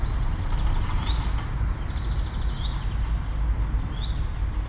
all the mornings of the ... - jun 9 2013 sunday 09:23
Maribor, Slovenia, 9 June